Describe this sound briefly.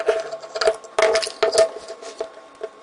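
Repeated clinks, knocks and scrapes of a sheet-metal power-supply case being handled and taken apart with a screwdriver, each knock with a metallic ring, as the circuit board is lifted out.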